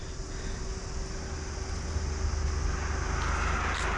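A car approaching along the road, its engine and tyre noise growing steadily louder.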